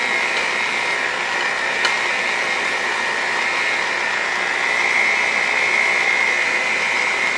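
Cuisinart seven-speed electric hand mixer running steadily, its beaters whirring through buttercream frosting in a glass bowl, with a single small click about one and a half seconds in.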